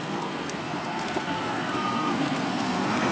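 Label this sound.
train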